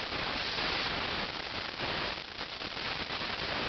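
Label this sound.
static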